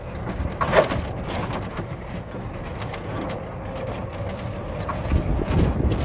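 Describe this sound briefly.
Electric golf cart driving over rough farm ground.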